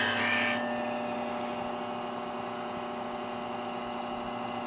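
Hercules bench grinder's 350-grit CBN wheel grinding the high-speed steel tip of a bowl gouge: a bright, hissing grind that cuts off under a second in as the tool is lifted from the wheel. After that the grinder runs on freely with a steady hum.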